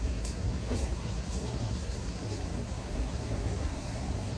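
A car driving along a street: a steady low rumble of road and engine noise, with a few faint ticks in the first two seconds.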